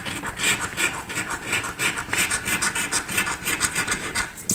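The silver coating of a scratch-off lottery ticket being scratched away in a quick series of short, rasping scrapes.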